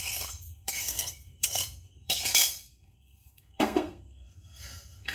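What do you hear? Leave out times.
Metal spatula scraping dry-roasted whole spices (coriander and cumin seeds with a few cloves and cardamom) out of an empty karahi into a stainless steel grinder jar: about five short scrapes and clinks.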